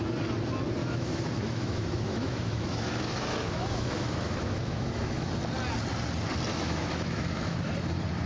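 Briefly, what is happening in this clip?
A field of dirt-track stock cars running together around the oval, their engines a loud, steady drone with no sharp changes.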